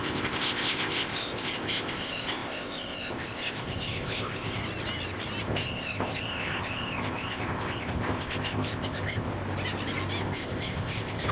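Harbourside soundscape: a flurry of bird calls over a steady noisy wash, joined about three and a half seconds in by a low steady hum, with a single knock near the end.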